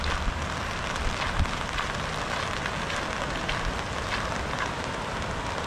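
Steady rain falling, with many separate drops pattering close by; a couple of louder thumps about a second in.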